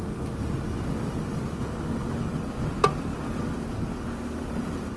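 Yamaha Ténéré 700 adventure motorcycle riding along a gravel track: a steady low rumble of engine, tyres and wind, with a single sharp click about three seconds in.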